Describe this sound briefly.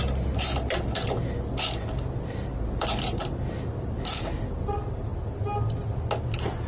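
Scattered light metallic clicks and taps at irregular intervals from hand tools and a bolt being worked into a shift cable bracket adapter on a transmission, over a low steady hum.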